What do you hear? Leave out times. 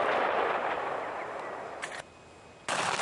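Marlin 1895 Guide Gun lever-action rifle firing four .45-70 shots.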